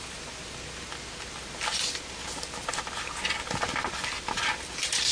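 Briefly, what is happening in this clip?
A sheet of paper being folded and creased by hand: faint, intermittent rustles and crinkles as the paper is pressed and smoothed flat.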